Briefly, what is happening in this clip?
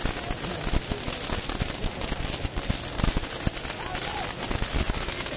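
Firecrackers going off in a dense, irregular run of rapid cracks and pops, over the steady hiss of handheld fountain fireworks spraying sparks.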